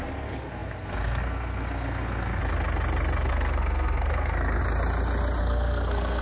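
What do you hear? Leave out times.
Ford 5000 tractor's four-cylinder diesel engine running as the tractor is driven.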